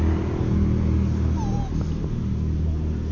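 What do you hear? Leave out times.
A steady low motor hum runs throughout.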